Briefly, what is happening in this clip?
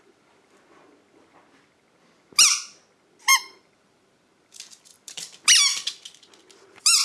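Rubber squeaky toy ball being squeaked.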